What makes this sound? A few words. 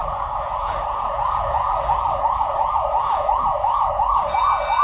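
siren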